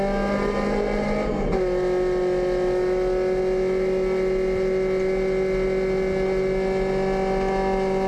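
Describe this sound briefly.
VW Rabbit GTI race car's four-cylinder engine heard from inside the cabin under racing load. The revs climb slowly, drop sharply and climb again several times.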